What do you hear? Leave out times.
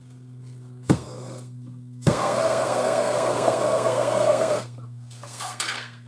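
Bernzomatic TS8000 hand torch on a yellow MAP-Pro cylinder, heating a steel frame rail.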